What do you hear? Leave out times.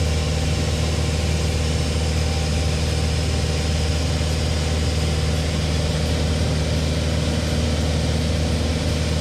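Light single-engine propeller plane's piston engine and propeller running steadily at cruise, heard from inside the cabin.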